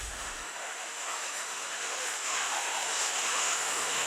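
Ice hockey skate blades scraping and hissing across the ice, a steady noisy hiss that grows a little louder about halfway through.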